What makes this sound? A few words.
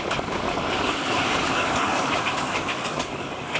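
freight train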